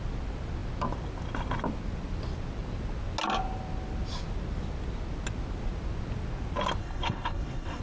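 Scattered metal clinks and knocks as a pry tool and the loosened fluid coupling bracket are worked out past the timing belt tensioner pulley, with one louder knock about three and a half seconds in and a few quick clicks near the end.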